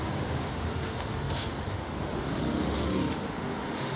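Steady rumble of road traffic. A couple of short slurps of noodles come through over it, about one and a half seconds in and again near three seconds.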